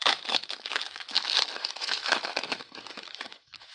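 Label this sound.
card pack wrapper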